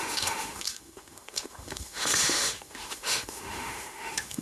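Close-up eating sounds: chewing and mouth noises of rice and jackfruit curry eaten by hand, with fingers mixing rice on a steel plate. The noises come irregularly, with a sharp click about half a second in.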